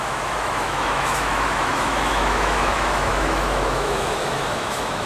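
Motor-vehicle traffic noise, a steady rushing with a deep rumble that swells over the middle few seconds and eases off, as a vehicle passes.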